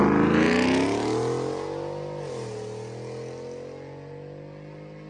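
A 2011 GMC Sierra's 5.3 L V8 accelerating hard through long-tube headers, no catalytic converters and a Magnaflow muffler, with a deep, loud exhaust. The engine note climbs, drops at a gear shift about two seconds in, then holds steady while growing quieter.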